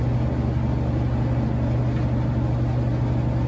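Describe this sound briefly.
M816 military wrecker's diesel engine running steadily, powering the hydraulic boom during a heavy engine lift.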